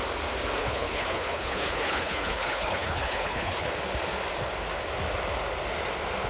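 Kawasaki C-2 (XC-2) military transport's twin General Electric CF6 turbofan engines running at takeoff power during the takeoff roll: a steady, loud jet noise.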